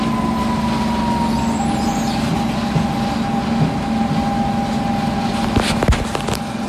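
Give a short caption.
Siemens C651 metro train running, heard from inside the car: a steady low rumble with a traction-motor whine that slowly falls in pitch as the train slows.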